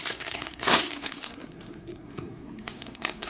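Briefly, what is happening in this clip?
Foil wrappers of Topps trading-card packs crinkling and tearing as they are opened by hand, in crackly bursts with a couple of brief lulls.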